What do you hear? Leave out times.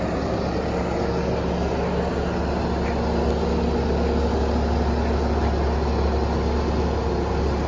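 Bobcat compact track loader's diesel engine running steadily, with a hum that comes and goes as the loader arms raise and lower the Vail brush cutter.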